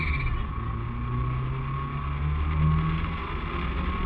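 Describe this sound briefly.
BMW 318i E30's four-cylinder engine driven hard through a slalom.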